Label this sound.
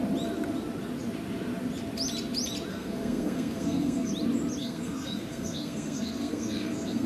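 songbird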